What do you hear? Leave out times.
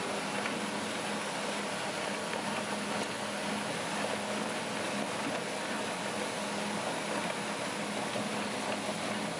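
Single-shaft shredder running under load, its rotor shredding a lump of waste material in the hopper: a loud, steady, dense mechanical noise with an even hum underneath.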